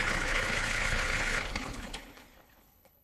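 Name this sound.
engine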